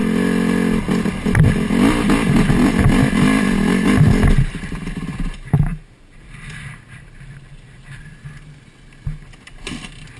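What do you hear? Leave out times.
Honda CRF150 dirt bike's single-cylinder four-stroke engine running under throttle on a bumpy dirt trail, revving up and easing off, with clattering knocks from the bike over rocks and ruts.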